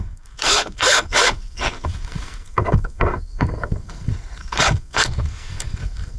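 Cordless drill driving screws in short spurts through a carved wooden handle into a plank door: a quick run of brief whirs at the start and two more about four and a half seconds in, with small knocks and clicks between.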